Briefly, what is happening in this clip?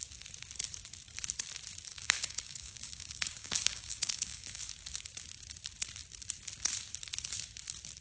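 Large bonfire of stacked split wood crackling, with frequent sharp pops at irregular intervals over a steady low rumble.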